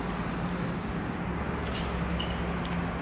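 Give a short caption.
Steady road-traffic noise from cars running along a bridge, with a low engine hum and no single event standing out.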